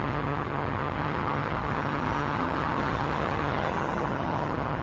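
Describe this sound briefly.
Steady city road traffic.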